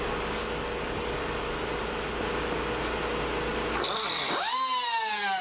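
A steady mechanical hum and hiss. About four seconds in, it gives way to a pneumatic cut-off wheel spinning up with a high rising whine. The pitch sags slightly as the wheel starts cutting through the head of a steel bolt.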